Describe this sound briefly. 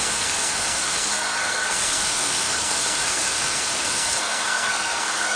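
Combination belt-and-disc sander running with its shop vacuum drawing off the dust.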